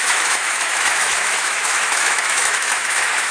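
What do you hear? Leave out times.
Crowd applauding, a loud, steady, continuous clapping.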